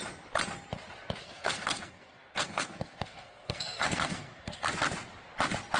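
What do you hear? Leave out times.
Competition pistol shots fired in quick pairs and rapid strings, with short pauses between strings.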